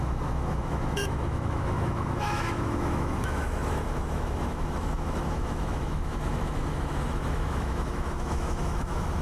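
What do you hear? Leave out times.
Honda CB 150F single-cylinder motorcycle engine running under way in traffic, with road and wind noise.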